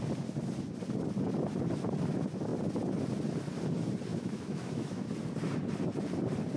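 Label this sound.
wind noise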